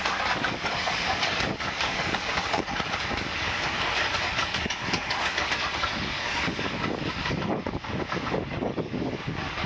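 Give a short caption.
Steam-hauled passenger train running past, a loud, continuous clatter of wheels on the rails.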